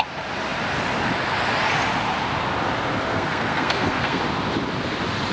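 Road traffic noise heard from a moving bicycle, swelling about one to three seconds in as a vehicle goes by, with wind buffeting the action camera's microphone.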